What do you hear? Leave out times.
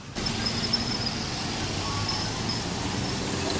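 Busy street traffic with people's voices around: vehicles and motorcycles running past.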